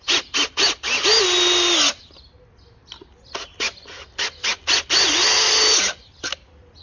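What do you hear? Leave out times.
Makita XFD13 18V brushless cordless drill driver driving screws into a wood block.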